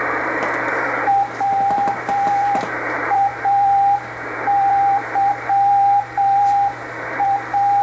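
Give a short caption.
Slow Morse code (CW) from the experimental station WI2XJP on 5058 kHz, heard through an Icom IC-R8500 shortwave receiver: one steady mid-pitched tone keyed on and off in dots and dashes over band-limited hiss and static.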